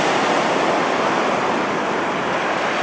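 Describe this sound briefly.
Storm surf of the Black Sea breaking and washing up a shingle beach.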